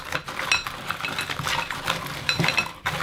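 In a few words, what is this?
oyster shells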